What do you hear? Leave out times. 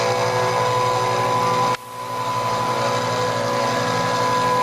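Small desktop CNC router machining plywood: its spindle motor running with a steady whine alongside the tones of the stepper motors driving the axes.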